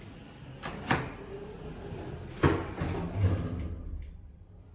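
Schindler lift's sliding car doors closing, with two sharp knocks about a second and a half apart; the louder second knock comes as the doors shut.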